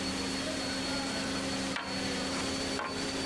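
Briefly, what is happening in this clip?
Hyd-Mech S-20A horizontal band saw running with a steady hum and a thin high whine.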